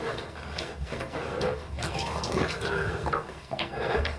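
Shallow bathwater splashing and sloshing in a bathtub as a wet cat is lathered by hand and shifts about in it, in short, irregular splashes.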